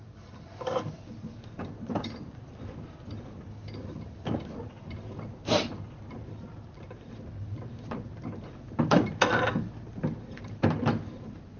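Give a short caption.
Scattered metallic clicks, knocks and clinks of Harley-Davidson Evolution engine parts being fitted onto the flywheel shaft on an engine stand, as a T-handle tool is threaded onto the shaft.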